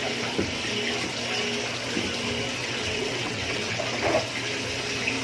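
Steady rushing sound of running water, with a few dull knocks about two seconds apart.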